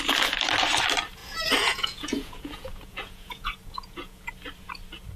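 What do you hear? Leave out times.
A person chewing crunchy protein chips.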